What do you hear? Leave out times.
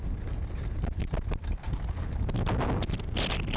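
Wind buffeting a helmet-mounted camera's microphone as a downhill mountain bike runs fast down a rough trail, with many knocks and rattles from the bike going over bumps.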